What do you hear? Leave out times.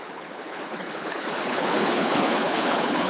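Small sea waves washing in and breaking over a rocky, seaweed-covered shore.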